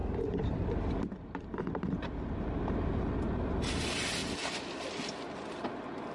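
A plastic shopping bag being handled and rustled, with a sharp click and small knocks, over a low hum inside a car cabin; the hum drops away about two-thirds of the way through.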